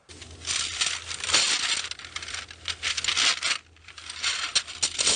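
16 mm metal tent poles clinking and rattling as they are handled, with rustling noise in between.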